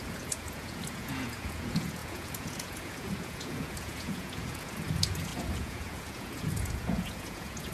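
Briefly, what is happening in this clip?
Light steady rain, with scattered drops ticking close by. A few short low thumps stand out.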